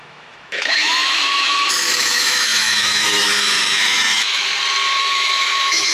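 Cordless angle grinder with a thin cut-off wheel spinning up about half a second in, then cutting through sheet steel with a steady high whine and hiss. The note dips briefly partway through as the wheel bites.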